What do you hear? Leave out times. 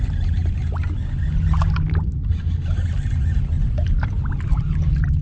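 Small waves lapping and splashing against the hull of a small skiff, over a steady low wind rumble on the microphone.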